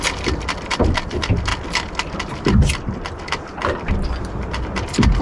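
Rapid, irregular clicking and rattling, several clicks a second, with a few low thumps between them.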